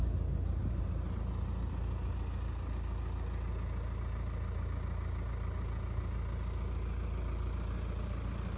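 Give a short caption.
Isuzu 4HE1 four-cylinder turbo diesel engine idling steadily.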